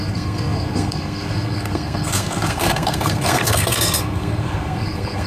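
Fingers handling an opened smartphone, pressing its flex-cable connectors: a second or two of small clicks and rustles partway through. Underneath, a steady low hum and a faint, rapidly pulsing high chirp.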